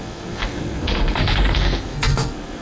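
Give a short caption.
Computer keyboard keys being typed.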